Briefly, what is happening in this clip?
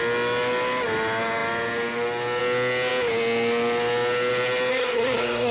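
Onboard sound of a J-GP2 600 cc four-stroke racing motorcycle engine at race pace. The engine note first falls as the bike slows.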